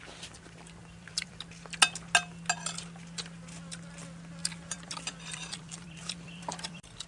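People eating: spoons clicking against china plates, with chewing and lip-smacking sounds as short sharp clicks, thickest about two to three seconds in. A steady low hum underneath stops about seven seconds in.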